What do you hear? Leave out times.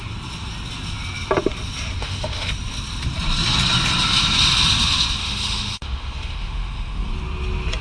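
Magnum XL-200, an Arrow steel hyper coaster, heard from the ground: a train running along the steel track.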